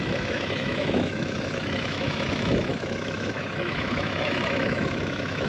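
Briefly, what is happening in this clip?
Boat outboard motor idling steadily.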